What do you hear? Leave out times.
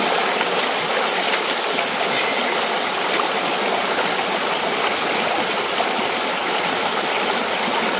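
Stream water flowing steadily, an even rush with no break.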